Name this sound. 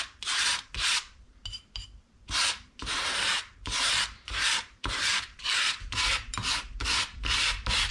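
rubbing paper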